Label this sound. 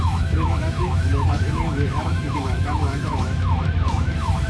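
police siren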